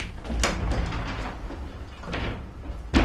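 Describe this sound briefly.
A wooden interior door being opened and shut.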